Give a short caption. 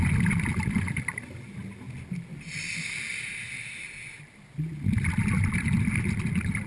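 Scuba diver breathing through a regulator underwater.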